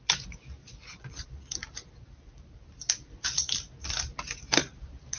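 Handling noise from unboxing vinyl records: irregular light clicks and taps as record jackets and packaging are moved about, a few sharper taps coming later on.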